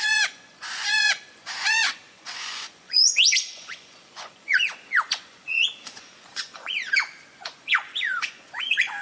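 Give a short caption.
Bird-of-paradise calls from a lure recording: repeated downward-sweeping whistled notes.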